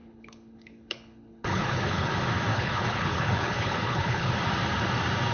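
A few light clicks of a spoon in a bowl of starch water, then, about one and a half seconds in, hot oil starts sizzling loudly and steadily as pinwheel samosa pieces deep-fry.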